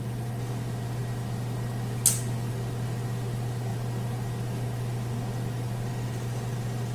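Steady low hum with faint hiss, and a single short click about two seconds in.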